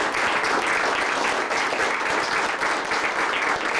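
People applauding, a steady, dense clapping.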